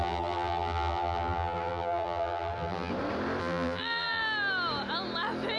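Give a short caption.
Boosted Mercury Marauder V8 launching at full throttle down a drag strip, its engine note stepping down a few times as it shifts up through the gears.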